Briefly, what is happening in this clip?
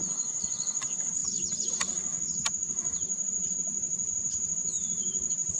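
An insect trills in one continuous, steady, high-pitched tone, cricket-like, with faint short bird chirps scattered through it.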